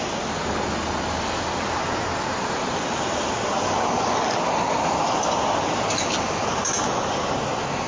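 Steady street traffic noise that swells as a vehicle passes, about three and a half to six seconds in. A few sharp clicks come around five and a half to six and a half seconds in.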